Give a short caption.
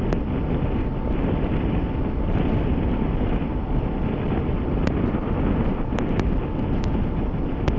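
Wind rushing over the microphone, mixed with the Kawasaki Versys 650's parallel-twin engine and tyre noise, at a steady cruise of about 90 km/h. Scattered faint clicks run through it.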